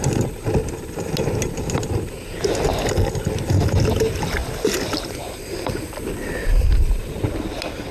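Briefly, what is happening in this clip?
Scattered clicks, knocks and rustling from fishing gear and clothing being handled aboard a plastic fishing kayak.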